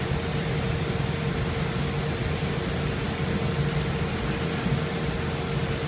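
Steady background room noise: an even hiss over a low rumble, with a faint steady hum.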